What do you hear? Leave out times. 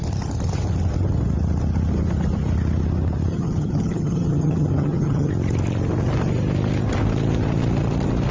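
Harley-Davidson V-twin motorcycle engine running at road speed, heard from the rider's seat with wind buffeting the microphone. The engine note rises and falls a couple of times.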